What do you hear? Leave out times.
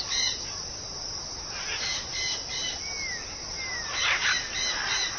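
Birds calling in a forest ambience.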